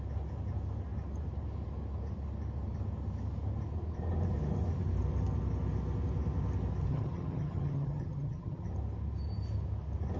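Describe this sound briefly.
Inside a 2011 NABI 40-SFW transit bus under way, its Cummins ISL9 diesel engine running with a steady low rumble.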